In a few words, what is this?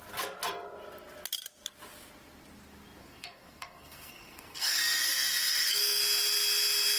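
impact driver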